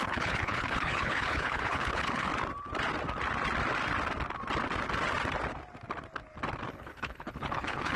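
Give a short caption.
Rushing wind and road noise from a moving car, with the distant engine whine of ARCA race cars on the speedway coming through several times, each rising or falling in pitch as the cars pass.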